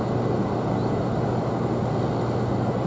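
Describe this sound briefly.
Steady low drone of the bulk carrier Cape Aria's diesel engine as the ship passes, a constant low hum over an even rumble.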